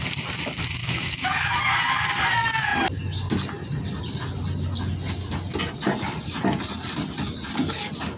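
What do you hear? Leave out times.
Onions, garlic and vegetables sizzling in oil in a frying pan.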